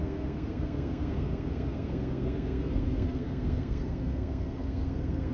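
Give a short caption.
Motorhome engine and road noise heard from inside the cab while driving on a highway.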